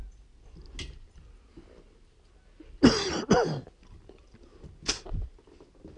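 A man coughs and hawks to clear his throat loudly in two quick bursts about three seconds in. A short sharp burst follows about two seconds later.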